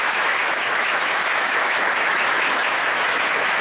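An audience applauding: many hands clapping in a dense, steady patter that doesn't let up.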